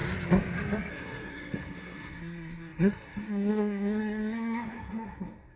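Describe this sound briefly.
Off-road race vehicle's engine revving hard, its pitch rising and falling through gear changes, over the hiss of tyres on loose gravel. There are a couple of sharp knocks.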